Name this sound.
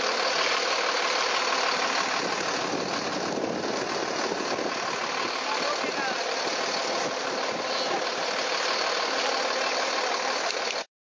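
ambient noise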